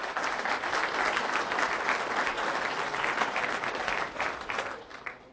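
Audience applauding. The clapping holds strong, then dies away over the last second or so.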